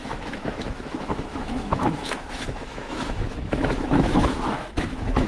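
Mountain bike rattling down a rough dirt trail: a constant clatter of knocks and clicks from the bike over roots and rocks, with a low rumble underneath.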